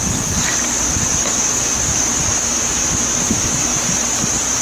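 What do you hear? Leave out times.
A steady, high-pitched drone of a forest insect chorus, with faint low rumbling underneath.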